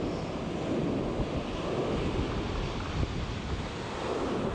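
Ocean surf breaking and foamy whitewater washing up the beach in a steady rush, with wind buffeting the microphone.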